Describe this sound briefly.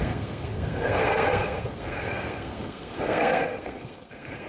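A person breathing hard and fast.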